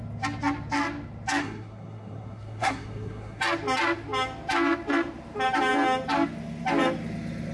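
Truck horns sounding about a dozen short toots, in quick clusters and loudest about halfway through, over the steady low drone of diesel prime movers rolling slowly past.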